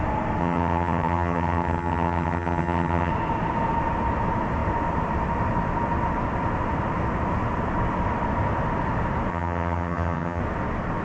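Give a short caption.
Sapporo Municipal Subway 9000-series rubber-tyred train running at speed through the tunnel, heard from inside the car as a steady rumble.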